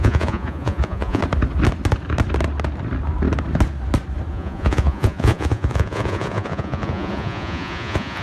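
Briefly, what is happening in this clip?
Aerial fireworks display.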